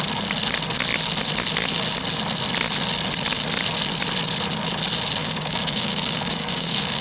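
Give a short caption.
Steady road and wind noise of a bicycle ride on wet roads, picked up by a bike-mounted action camera, with a few faint ticks.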